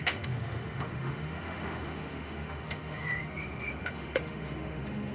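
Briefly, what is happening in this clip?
Light metallic clinks of steel parts being handled and fitted at a truck's rear wheel hub during a wheel bearing installation, a few sharp clinks scattered over a steady low rumble.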